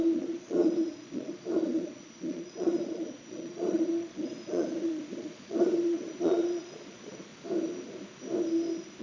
A howler monkey in the forest in Casitas Tenorio, Costa Rica, by the morning.